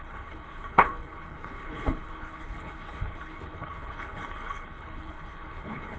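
Exercise bike parts being handled in a cardboard box: a sharp knock about a second in, a duller knock a second later, then light rustling of plastic wrapping, over a steady low hum.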